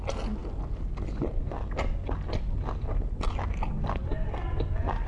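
Close-miked biting and chewing of a pan-fried Chinese chive pocket, its crisp fried crust crunching in many sharp, irregular crackles.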